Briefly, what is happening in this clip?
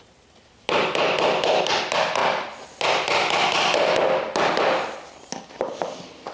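Wooden plant-stand parts being knocked and worked together by hand during assembly.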